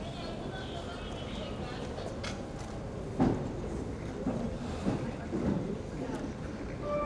airport Luxembourg (LUX) - early morning hall ambience
murmur of voices, steps and a security announcement, airport Luxembourg, early morning hall ambience
(Sony PCM D50)